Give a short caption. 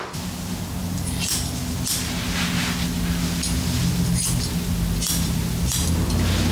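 Steel grooming shears snipping through a dog's thick fur in irregular cuts, a dozen or so crisp snips, over a low steady hum.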